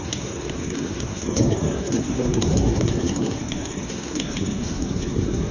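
Heavy rain pouring onto wet pavement: a steady hiss with many fine drop taps, under a low rumble of thunder that swells about one and a half seconds in.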